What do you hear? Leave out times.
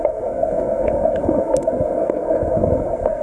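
Muffled underwater noise picked up by a submerged camera: a steady rush of water with occasional low thuds and gurgles.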